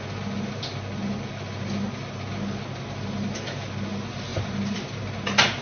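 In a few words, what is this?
motor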